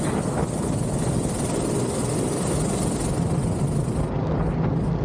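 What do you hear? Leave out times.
Go-kart engine running with a steady drone, with wind noise on the microphone.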